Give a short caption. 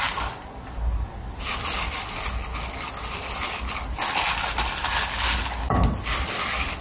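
Crinkling of a disposable plastic glove and rustling of seasoned dried radish greens and shiitake mushrooms as a gloved hand spreads them over rice in a rice cooker's inner pot.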